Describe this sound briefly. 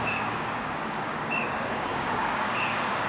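Mercedes estate team car driving past behind a time-trial cyclist: a steady engine and tyre rush on the road.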